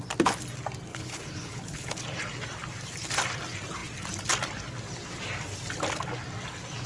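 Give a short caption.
Hands squelching and sloshing through wet sand-and-cement slurry in a tub, with a few sharp splats as lumps are squeezed and broken apart.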